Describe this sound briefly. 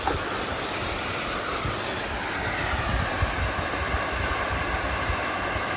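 Wind buffeting the microphone over a steady outdoor noise.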